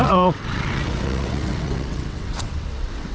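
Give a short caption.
Go-kart's small engine running close by.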